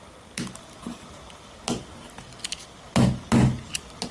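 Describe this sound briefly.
Swiss army knife blade striking and scratching a Sony Ericsson Xperia phone: scattered sharp clicks and ticks.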